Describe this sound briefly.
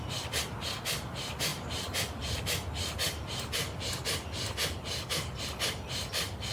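A man doing bhastrika/kapalabhati pranayama.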